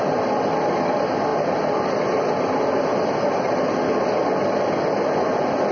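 Steady, unbroken machine noise, a dense rumble with no rhythm or pauses.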